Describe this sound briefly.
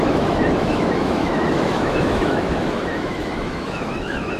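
Ocean surf breaking and washing up a sandy beach, with wind buffeting the microphone.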